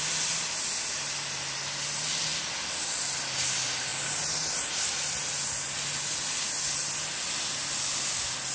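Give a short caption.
Water sprayed as a fine mist from a watering nozzle onto young pomelo plants: a steady hiss that does not let up.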